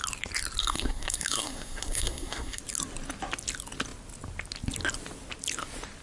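Close-miked chewing of crisp yugwa, Korean fried glutinous-rice crackers coated in puffed rice: many small crackling crunches, dense at first and thinning out over the last few seconds.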